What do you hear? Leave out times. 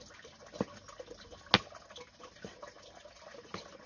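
Water running and splashing, with drips.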